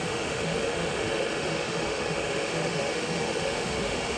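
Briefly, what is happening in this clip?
Gas torch burning with a steady, unbroken rushing noise, heating the copper boiler parts for silver soldering.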